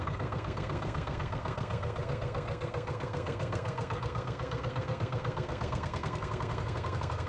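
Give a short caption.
The engine of a small motorized outrigger boat running steadily, with a fast, even pulsing beat.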